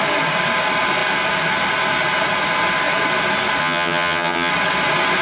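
FDM 3D printer running mid-print: a steady fan hiss with faint fixed whining tones from its motors.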